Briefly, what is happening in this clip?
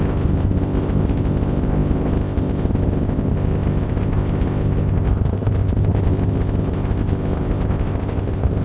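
Open-cockpit gyrocopter landing: a steady rush of wind buffeting the microphone over the engine and rotor noise, unchanging as it comes in low and rolls out on the grass strip.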